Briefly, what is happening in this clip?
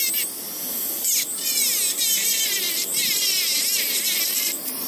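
Handheld rotary tool with a sanding drum grinding rust off a steel hammer head: a high-pitched motor whine that wavers in pitch, dropping out briefly a few times.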